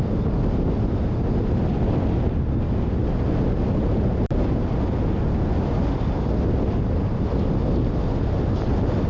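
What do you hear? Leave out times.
Loud, steady rumble of wind buffeting the microphone.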